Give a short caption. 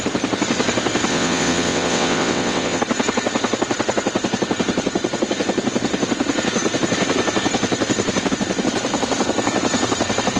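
CH-47 Chinook's tandem rotors and twin turboshaft engines running on the ground: a steady rapid blade chop with a thin high turbine whine.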